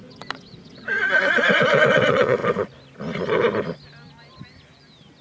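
A horse whinnying twice: one long, quavering neigh, then a shorter one about a second later.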